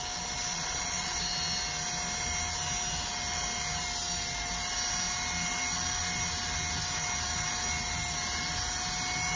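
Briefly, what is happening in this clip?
Electric hair clippers running with a steady, even hum as they cut a boy's hair.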